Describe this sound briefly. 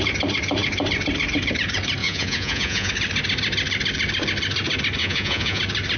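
Electric flopping-fish cat toy running.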